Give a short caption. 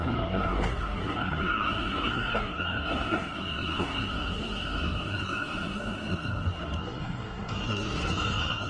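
Bombardier R179 subway train running into an elevated station and braking.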